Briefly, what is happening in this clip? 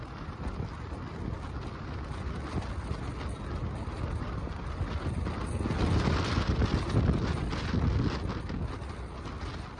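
Wind buffeting the microphone of a phone riding on a moving motorcycle, over steady road and motorcycle running noise.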